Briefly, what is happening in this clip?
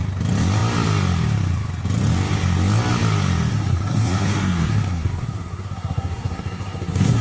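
Bajaj Pulsar N160's 164.82 cc single-cylinder four-stroke engine running through its underbelly exhaust, idling with about six throttle blips. Each rev rises in pitch and drops back to idle.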